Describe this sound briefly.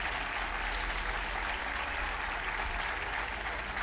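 Audience applauding, a steady spread of clapping that slowly dies down.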